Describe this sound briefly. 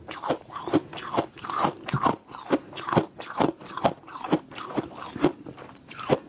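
Close-up crunching and chewing of powdery ice, packed by hand into balls.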